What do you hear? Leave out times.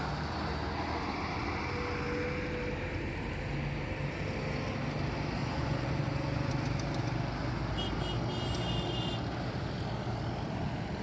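Roadside highway traffic.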